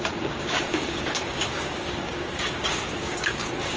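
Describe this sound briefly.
Eating sounds from soft-serve sundae ice cream: irregular wet lip smacks and slurps off a plastic spoon, with the spoon scraping and tapping in the paper cup.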